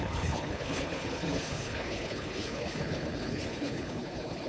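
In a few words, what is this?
truck engine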